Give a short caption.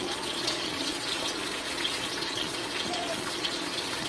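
Bacon sizzling steadily in a frying pan, with a dense, fine crackle of popping fat.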